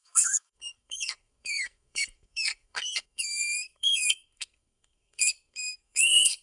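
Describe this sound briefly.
Rodent squeaking: high-pitched squeaks in quick runs of short chirps.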